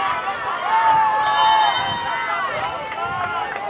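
Several people shouting and cheering at once on a soccer field, long overlapping yells that are loudest about a second in.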